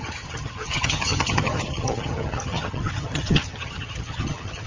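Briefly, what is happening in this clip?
Dogs panting as they walk.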